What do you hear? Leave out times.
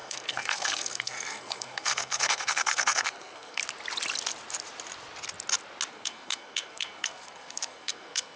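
A hammer stone scraping and grinding along the edge of a slate blank.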